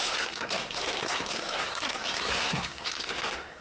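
Clear plastic wrapping crinkling and crackling as it is handled and pulled off a router, a dense run of irregular crackles that eases off near the end.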